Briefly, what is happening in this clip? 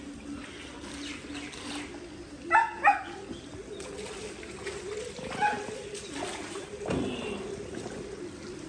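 Water pouring and trickling steadily into a freshly cleaned pond as it is refilled.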